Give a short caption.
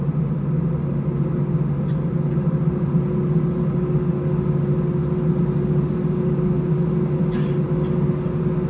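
Inside the cabin of an Airbus A320, its CFM56-5A engines running at low taxi power.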